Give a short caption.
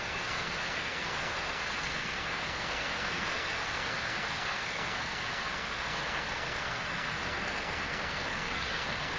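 3-rail O-scale model freight train running past, a steady rolling rush of wheels on the metal track.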